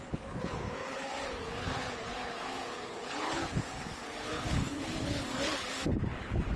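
Small quadcopter drone flying close by, its propeller whine rising and falling in pitch as it manoeuvres. Near the end the whine gives way to gusts of wind on the microphone.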